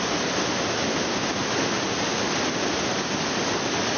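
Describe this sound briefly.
Waterfall pouring down a rock gorge: a steady, loud rush of falling water.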